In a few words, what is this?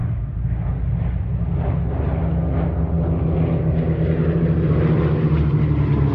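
propeller aircraft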